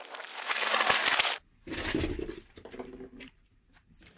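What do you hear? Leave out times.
Car tyre crushing a bread roll wrapped in plastic film.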